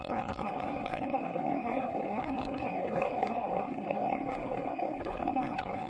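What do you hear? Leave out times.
Steady engine-like hum with scattered knocks and rattles, picked up by a handlebar-mounted camera on a moving bicycle.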